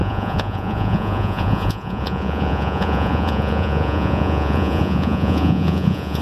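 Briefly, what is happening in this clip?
Ram pickup truck's engine running as it drives a rough trail, heard from inside the cab, with scattered knocks and rattles.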